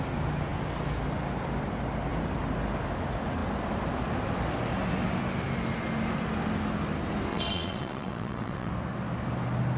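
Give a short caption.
Steady road traffic with vehicles passing.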